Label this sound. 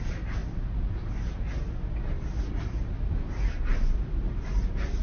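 footsteps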